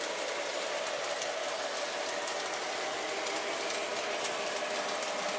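Lionel O-gauge model train running on its track: a steady rolling rumble from the aluminum passenger cars' wheels as they pass, with faint light clicks.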